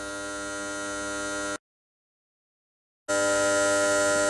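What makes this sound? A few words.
hum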